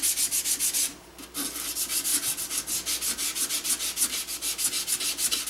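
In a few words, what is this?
barrel sanding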